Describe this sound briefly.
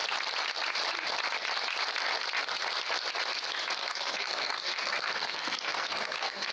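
Audience applauding: dense, steady clapping from a room full of people, loud throughout.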